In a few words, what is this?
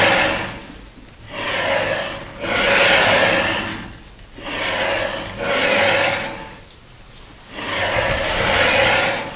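breathing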